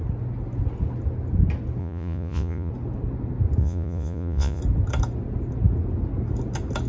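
Ceiling fan running with a steady low hum, with several sharp clicks from its pull-chain speed switch as it is worked up to high. Two quick pairs of clicks come in the second half.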